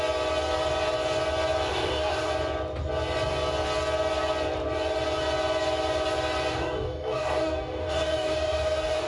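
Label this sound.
train horn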